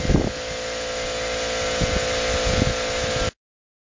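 A steady mechanical hum with a few low thumps, slowly growing louder, then cutting off suddenly about three and a half seconds in.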